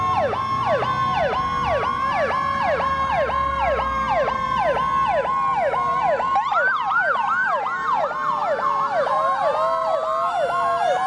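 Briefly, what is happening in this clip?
Several fire apparatus sirens sounding at once as the trucks pass, overlapping fast yelps and slower rising and falling wails.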